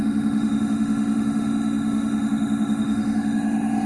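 Common rail injector test bench running a Delphi injector through a volume test: the high-pressure pump and drive motor give a loud, steady hum with a fast, even flutter while the injector is pulsed.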